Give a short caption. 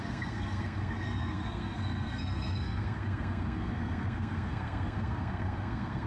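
Steady low rumble of a freight train and its PKP Cargo electric locomotive.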